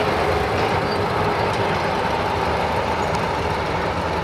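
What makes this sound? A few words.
rail vehicle engine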